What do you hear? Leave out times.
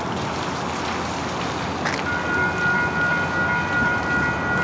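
A steady rushing noise.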